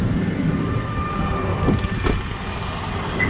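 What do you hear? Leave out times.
A few clicks and knocks as a car door is opened from inside.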